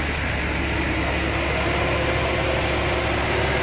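Small loaded dump truck's engine running steadily as the hydraulic hoist begins to raise the sand-filled bed, slowly growing a little louder.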